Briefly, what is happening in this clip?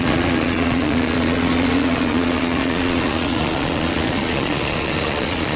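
Tractor engine running steadily, driving a mini rice mill through its PTO shaft, with the mill running as rice pours out.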